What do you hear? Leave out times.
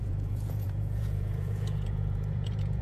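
Steel recovery chain clinking and rattling in short, scattered clicks as it is handled and pulled through, over the steady low hum of an engine running.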